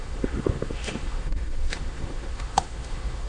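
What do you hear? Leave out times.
Close-miked eating sounds of soft cream cake: wet mouth clicks and smacks while chewing.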